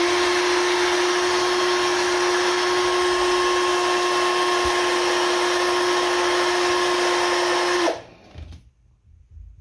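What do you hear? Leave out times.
Power drill spinning a wooden dowel held in coarse sandpaper, sanding a model ship's yard.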